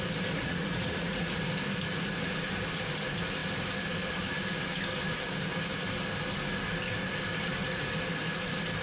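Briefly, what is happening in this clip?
Kitchen faucet running steadily into a stainless steel sink, the stream splashing over pickleweed stems being rinsed by hand in a colander.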